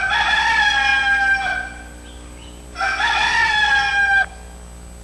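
Rooster crowing twice, each crow a held call of about a second and a half with a slight fall at the end.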